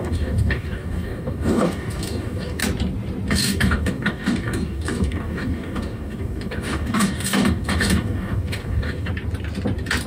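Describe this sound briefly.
Sparse, irregular light clicks and knocks of LEGO plastic parts being handled as a brick-built gun is fitted onto and swung on its tripod mount.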